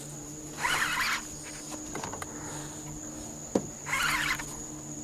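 Fishing reel's drag buzzing in two short bursts, about a second in and again near four seconds, as a hooked fish pulls line off the reel.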